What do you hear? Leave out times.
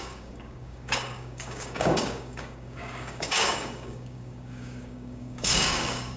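Loaded barbell clinking and knocking as it is lowered and handled.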